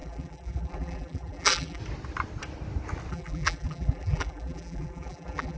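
Plastic Lego bricks clicking and knocking as fingers move and press pieces on a hand-held brick-built model, about half a dozen sharp clicks with one louder snap a little after a second in, over low rubbing handling noise.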